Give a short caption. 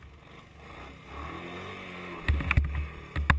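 Honda three-wheeler's engine, heard from the rider's head, revving up and down in repeated surges as it is ridden over rough grass. Frequent heavy low thumps and sharp knocks come through with it as the machine and camera are jolted.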